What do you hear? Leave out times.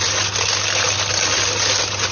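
Aluminium kitchen foil being peeled back from a baking tray, crinkling and crackling as it is handled.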